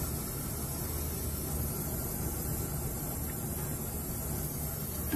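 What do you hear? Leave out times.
Steady hiss over a low, even hum of running HVAC equipment.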